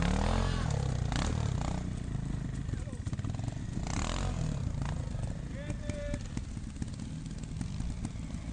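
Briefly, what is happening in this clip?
Trials motorcycle engine running at low revs throughout.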